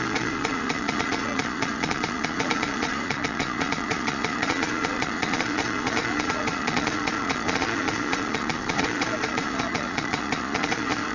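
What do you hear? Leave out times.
A 1971 CZ 380's single-cylinder two-stroke engine, with barrel work and a 36 mm Mikuni carburettor, running and being revved by hand.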